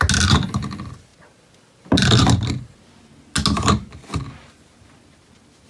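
Chrome Rocket espresso portafilter being handled in a black wall-mounted portafilter holder, metal knocking on the holder: three sharp clacks a second or two apart, each with a short rattle, then a lighter knock.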